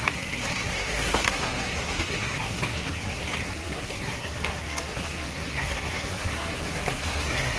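Car rolling slowly with its window down: a steady low rumble from the car and its tyres, with wind buffeting the microphone.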